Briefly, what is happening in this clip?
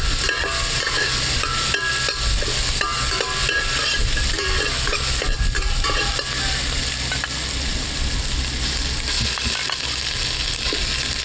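Dried red chilies and curry paste frying and sizzling in hot oil in a stainless steel pot, with a metal spatula scraping and clinking against the pot as it stirs.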